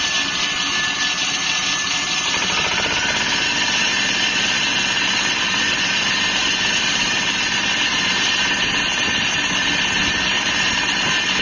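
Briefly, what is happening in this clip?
Engine-driven pipe-cutting saw running steadily as its blade cuts through a reinforced concrete (RCC) pipe.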